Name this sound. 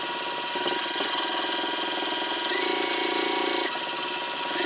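sewing machine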